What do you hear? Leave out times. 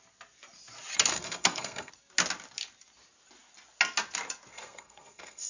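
Plastic toy kitchen being handled.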